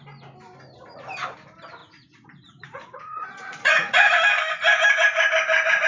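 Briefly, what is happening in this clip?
Roosters crowing.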